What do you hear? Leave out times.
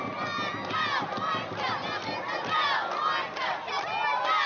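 Many voices shouting and yelling at once, overlapping throughout: a football crowd and sideline players calling out while a play is run.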